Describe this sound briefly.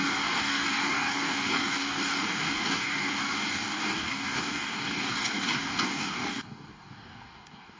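John Deere 6250R tractor's six-cylinder diesel and Case IH LB436 HD large square baler running at work in straw. It grows louder as the outfit comes close, with a steady high whine at its loudest.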